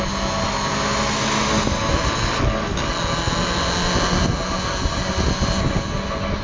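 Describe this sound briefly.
Spec Miata race car's four-cylinder engine running hard on track, a steady drone whose pitch shifts a few times.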